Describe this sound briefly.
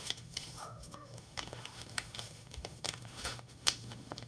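A sheet of white paper being folded and creased by hand.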